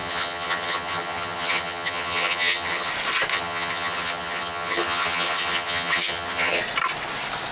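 Dogs snapping up food crumbs from a wooden table top, their claws scraping and tapping on the table edge: an irregular run of short clicks and scrapes, the sharpest one near the end.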